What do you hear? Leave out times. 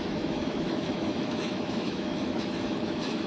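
Poultry slaughter line machinery running: a steady mechanical noise with a low, even hum from the motors and overhead shackle conveyor carrying plucked chickens.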